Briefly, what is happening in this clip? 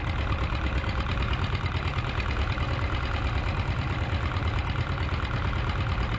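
Fishing boat's inboard engine running steadily at low revs, a constant low chugging.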